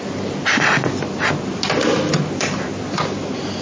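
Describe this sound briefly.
Lego plastic pieces clicking and clattering as the model and its minifigures are handled: a few faint single clicks.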